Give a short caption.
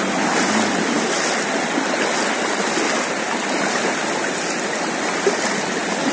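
Floodwater rushing over a road in a strong current, a steady unbroken rushing: a canal and paddy fields have overflowed onto the road.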